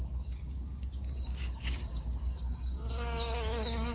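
A bee buzzing as it flies close among the flowers, starting about three seconds in, its hum wavering in pitch. Underneath runs a steady high insect drone with short, high falling chirps.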